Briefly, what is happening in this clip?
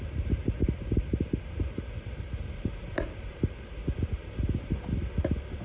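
Low, irregular thuds of footsteps on a wooden floor and bumps from a handheld phone camera being carried.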